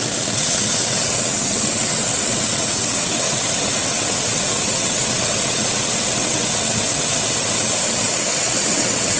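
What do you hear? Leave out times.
Lego vacuum engine running at a very low idle, its flywheel turning steadily, under the loud, steady rush and high whine of the vacuum cleaner suction that drives it.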